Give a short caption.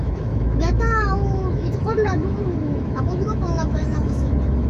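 Low rumble of a car's engine and tyres heard from inside the cabin while driving in traffic.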